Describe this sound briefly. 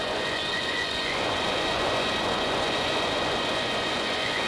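Model airplane's motor and propeller at steady flight power, heard up close from an onboard camera: a steady high whine with overtones over a heavy rushing of wind and prop wash.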